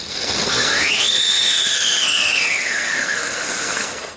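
Damo Fireworks 'Angry Birds' whistling ground cracker going off: a hissing spray of sparks with a loud whistle that rises quickly in pitch in its first half-second, then slowly falls. The whistle and hiss stop abruptly after about four seconds.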